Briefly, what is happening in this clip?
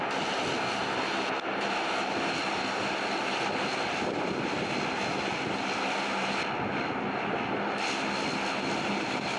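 Bombardier Q400's twin Pratt & Whitney PW150A turboprops running as it rolls out and taxis: a steady propeller drone with a high whine over it. The highest part of the sound drops away briefly a few times.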